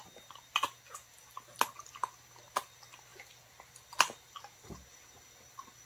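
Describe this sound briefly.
A dog chewing beef liver jerky: irregular sharp clicks and crunches of its teeth.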